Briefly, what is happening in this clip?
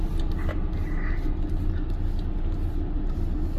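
Car cabin noise while driving: a steady drone of engine and tyres on the road.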